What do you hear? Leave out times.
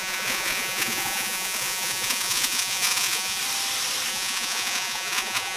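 Several N gauge model trains running on plastic track: a steady rushing hiss of wheels on rails, with faint short whines from the small motors.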